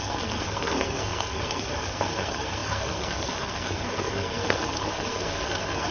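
A thick vegetable and lentil curry simmering in a steel pot, with faint, steady bubbling and crackle.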